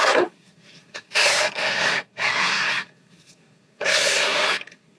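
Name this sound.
spray bottle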